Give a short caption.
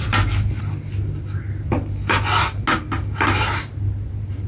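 Kitchen knife cutting raw chicken on a wooden cutting board.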